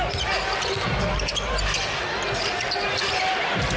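Arena crowd noise with a basketball being dribbled on a hardwood court during live play.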